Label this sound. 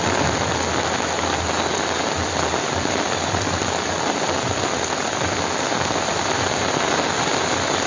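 rain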